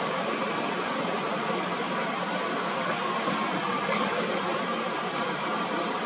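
Steady hiss of outdoor background noise, with a faint thin tone running through it and a brief click about four seconds in.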